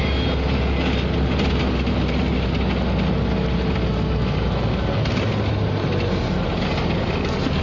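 Busy road traffic heard from inside a moving vehicle: a steady, loud low engine and road rumble. The deepest part of the rumble eases about five seconds in.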